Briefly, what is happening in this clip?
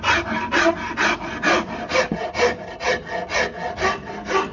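A round rasp drawn back and forth in quick, even strokes along a Siamese rosewood axe handle clamped in a vise, shaping the wood.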